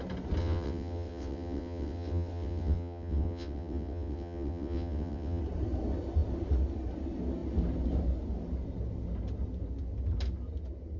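Tram running along the track: a steady low rumble with scattered clicks and knocks from the wheels and rails.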